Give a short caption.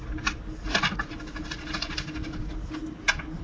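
Light clicks, taps and scratching as threaded leveling feet are screwed by hand into a steel stand base and small metal hardware is picked up from the bench.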